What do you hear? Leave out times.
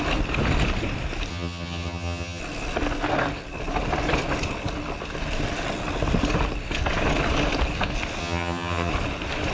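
Mountain bike rolling fast down a dirt forest trail: a steady rush of tyre and wind noise on the camera's microphone, with knocks and rattles as the bike goes over bumps.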